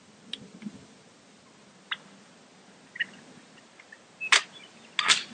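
A few faint short ticks, then two sharp clicks close to the microphone, about three quarters of a second apart near the end.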